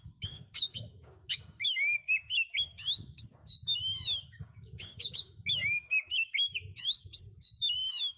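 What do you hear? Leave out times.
Young oriental magpie-robin (kacer) singing loudly: rapid, varied strings of whistles, chatters and sliding notes in quick bursts, with a few short pauses between phrases.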